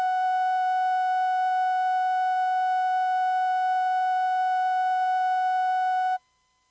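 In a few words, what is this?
test tone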